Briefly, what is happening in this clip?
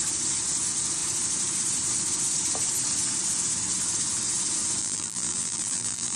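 Sliced bitter gourd frying in hot oil in a pan: a loud, steady sizzle.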